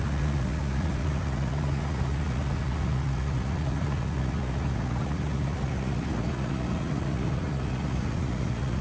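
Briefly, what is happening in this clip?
Helicopter in flight heard from inside the cabin: a loud, steady drone of engine and rotor with a strong low hum.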